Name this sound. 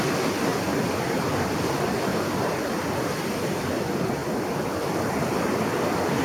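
ocean waves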